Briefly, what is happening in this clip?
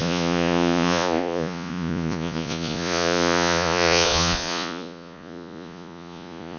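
Several cars accelerating hard past one after another, each engine revving up with its pitch climbing and dropping back at each upshift. There are a couple of sharp cracks among the passes.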